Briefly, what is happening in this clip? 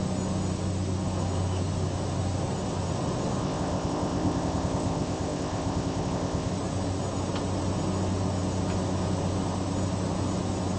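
Cessna 208B Grand Caravan's Pratt & Whitney PT6A turboprop and propeller at takeoff power during the takeoff roll and lift-off, heard inside the cockpit. A steady drone with a thin high turbine whine above it.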